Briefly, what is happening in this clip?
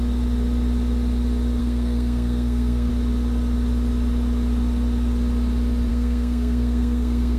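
Steady electrical hum from the running bench equipment: one clear low tone with fainter overtones, unchanging throughout.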